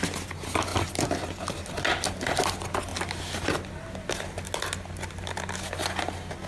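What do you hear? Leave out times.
Cardboard packaging being handled during an unboxing: box flaps and folded cardboard inserts rubbing, tapping and clicking, with paper or plastic wrapping crinkling. Many short, irregular rustles and clicks.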